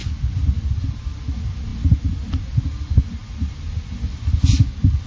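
Handling noise on a handheld camera's microphone: an irregular low rumble and thumping as the camera is moved about, with a brief hiss near the end.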